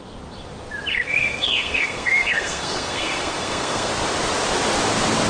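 Outdoor ambience fading in from silence, a steady hiss that slowly grows louder, with a few birds giving short chirps and gliding whistled calls in the first half.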